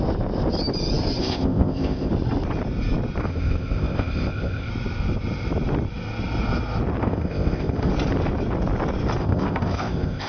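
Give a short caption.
A Tata Hitachi crawler excavator's diesel engine runs under load while it digs and swings, with a steady high whine over the rumble and occasional clunks as soil is dropped into a tractor trailer.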